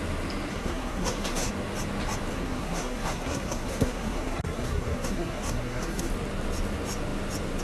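Pen nib scratching on paper in short inking strokes: a faint, dry scratching with small irregular ticks.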